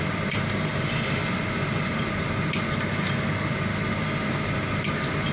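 Three short, sharp clicks, about two seconds apart: hobby side cutters snipping small plastic parts off a model-kit sprue, over a low steady room hum.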